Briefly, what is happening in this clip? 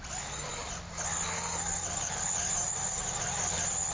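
Brushless RC buggy (3300kv 3652 motor on 3S LiPo) driven on dirt: the electric motor whines under throttle and the tyres churn the ground. Short throttle bursts come first.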